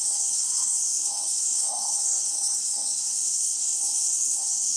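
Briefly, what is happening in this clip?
Steady, high-pitched chorus of insects, with faint voices underneath.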